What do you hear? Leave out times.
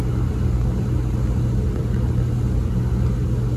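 A steady low hum with a rumble underneath, unchanging throughout, with no clicks or other events.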